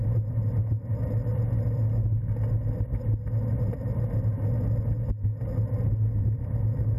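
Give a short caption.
Steady, loud low rumble of a bicycle rolling along a city street, picked up by a GoPro Hero 2 in its housing on the handlebars: road vibration through the mount and wind over the case.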